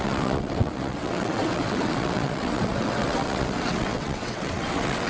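Steady wind noise on the microphone over the wash of open-sea waves around a sailboat under way.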